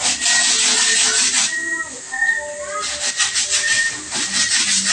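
Wet clothes being scrubbed by hand in a plastic bucket, cloth rubbed against cloth in quick strokes, about five a second. The scrubbing comes in two bursts with a pause between.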